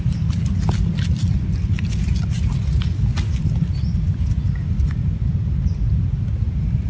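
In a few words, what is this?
leaf litter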